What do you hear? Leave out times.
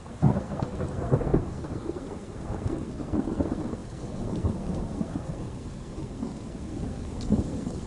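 Thunderstorm: thunder rumbling almost continuously.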